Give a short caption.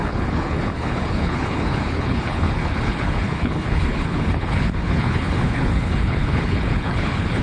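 Wind buffeting the microphone on a moving motorbike, with steady engine and road noise underneath.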